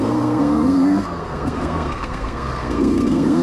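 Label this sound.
dirt bike engine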